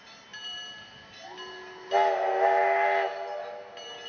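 Electric railway car's horn sounding a single blast: a soft start, then about a second of loud, steady tone, a little past the middle.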